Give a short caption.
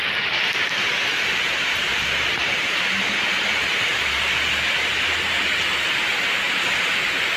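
Steady, even hiss of machines running while the patient sleeps: her breathing-mask machine and oxygen machine together with an air conditioner.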